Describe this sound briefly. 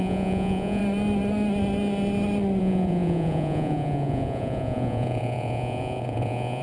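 100cc two-stroke go-kart engine, first running at low, uneven revs.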